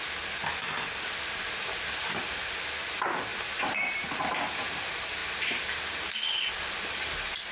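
Shredded stir-fry vegetables sizzling steadily in a stainless steel pan, with a few short clinks of metal utensils against the pan.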